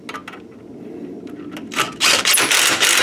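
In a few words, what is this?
impact driver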